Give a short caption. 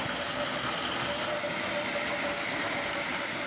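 Center-cab diesel switcher locomotive passing slowly at close range, its engine running with a steady hum and a low regular pulse.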